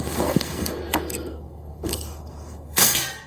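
A single shot from a regulated .22 Airforce Talon SS PCP air rifle fitted with a homemade plenum, a sharp crack about two and a half seconds in with a brief ringing tail. A smaller click comes about half a second in.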